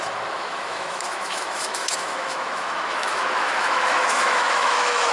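Steady road noise while riding an electric bicycle beside a busy road: wind and tyre rumble mixed with passing traffic, swelling over the last couple of seconds. A light click sounds about two seconds in.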